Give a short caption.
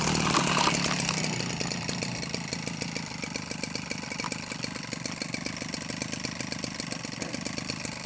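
Echo 25cc two-stroke engine, converted for a model airplane and fitted with an 18x6 propeller, is hand-started after a few knocks and clatters.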